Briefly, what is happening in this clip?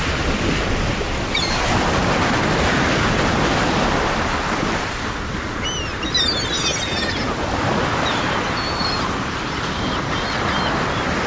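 Sea waves and wind: a steady rush of surf that swells and ebbs, loudest in two surges early and mid-way.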